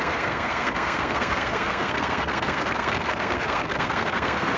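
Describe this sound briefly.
Road and wind noise of a car driving through a long covered bridge.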